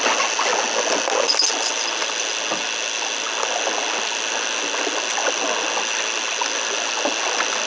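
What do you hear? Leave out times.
Canoe being paddled on calm water: soft, irregular splashes and drips of paddle strokes and water at the hull, with a few sharp knocks, over a steady hiss.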